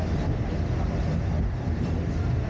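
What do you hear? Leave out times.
Steady low rumble of the fifth-generation Peak Tram car running down its cable-hauled funicular track, heard from inside the cabin.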